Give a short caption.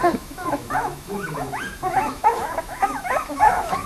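Very young puppies whining and yelping.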